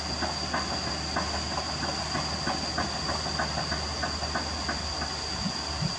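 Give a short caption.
Doosan DX225LC crawler excavator's diesel engine running, its low hum dipping now and then, with scattered metallic clicks and clanks from the machine.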